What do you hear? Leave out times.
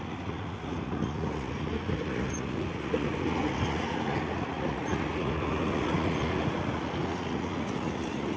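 Road traffic going by: a steady rush of passing cars.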